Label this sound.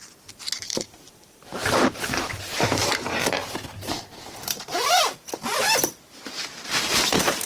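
zipper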